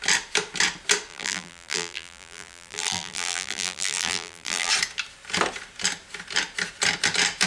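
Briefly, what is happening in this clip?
Harbor Freight one-handed bar clamp being ratcheted by squeezing its pistol-grip trigger over and over, each squeeze a short rasping click as the jaw creeps along the bar.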